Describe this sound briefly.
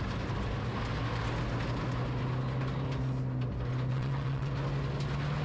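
Ford Fiesta ST rally car's turbocharged four-cylinder engine at speed on a gravel stage, heard inside the stripped cabin.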